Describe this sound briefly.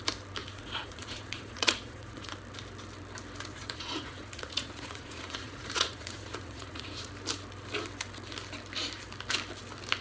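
Plastic shrink-wrap on a boxed set being picked at and torn open with fingernails: faint, irregular crinkling and crackling, with a few sharper crackles now and then.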